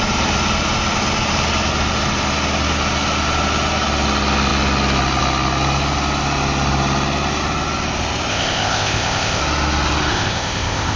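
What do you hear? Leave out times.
Diesel engine of a Mahindra Arjun Novo 605 DI-i 4WD tractor running steadily under load as it pulls through deep paddy-field mud. Its note shifts several times as the load changes.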